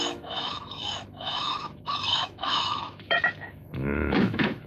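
Axe blade being sharpened: about seven rhythmic scraping strokes, roughly two a second, then a couple of sharp clicks and a short grunt-like vocal sound near the end.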